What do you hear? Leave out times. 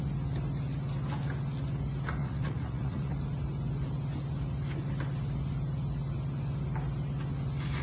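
Steady low hum with a hiss over it, and a few faint scattered clicks and rustles as wiring is pulled and guided through a pipe in the wall.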